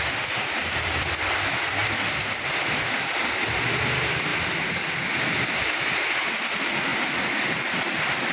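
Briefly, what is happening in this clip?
Steady heavy rain, a continuous hiss, with a low rumble of road traffic passing now and then.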